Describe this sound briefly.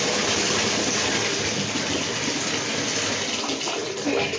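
Water running steadily from a bathtub tap into the tub while a dog is being wetted down.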